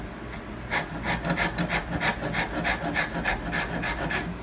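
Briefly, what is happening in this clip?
A hand file rasping the wooden heel of a guitar neck in quick back-and-forth strokes, rough-shaping it. The strokes come in several runs with short pauses between.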